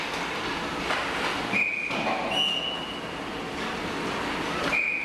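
Indoor ice rink during hockey practice: a steady scraping rush of skates on the ice and arena noise, broken by three short high-pitched tones about one and a half, two and a half and four and a half seconds in.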